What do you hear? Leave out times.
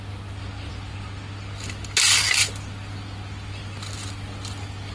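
Plastic toy vending-machine candy dispenser: light clicks from its button.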